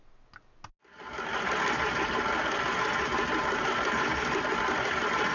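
Stand mixer's electric motor running steadily with an even whine, its beater turning through dry bath bomb mixture. It comes in about half a second in.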